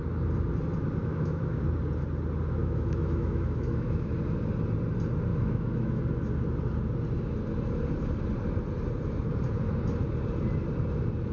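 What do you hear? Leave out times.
Mercedes-Benz Conecto G articulated city bus under way, heard from inside the cabin.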